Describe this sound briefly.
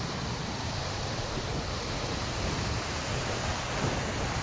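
Small surf waves breaking and washing around the wading angler, with wind buffeting the microphone as a steady low rumble.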